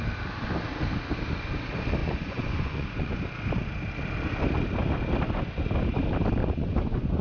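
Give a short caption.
Wind rushing over the microphone of a moving motorcycle, with the bike's engine running underneath. A thin, steady high whine sits over it for much of the time.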